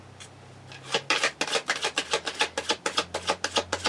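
Tarot cards being shuffled by hand: a rapid, even run of dry clicks, about eight a second, starting about a second in.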